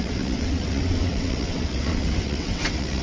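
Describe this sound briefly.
Steady low background rumble, with a few faint clicks and rustles as string is pulled tight around a plastic-wrapped air-layering bag.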